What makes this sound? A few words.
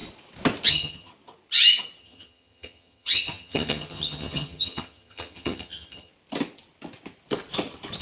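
canary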